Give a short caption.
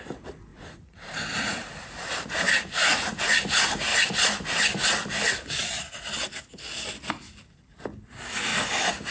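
A steel chisel paring a wooden joint by hand, in runs of quick scraping strokes that shave the wood, with a few sharp knocks in between.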